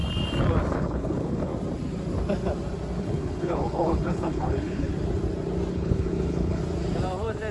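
A vehicle engine running steadily while moving along a street, with brief indistinct voices partway through and again near the end.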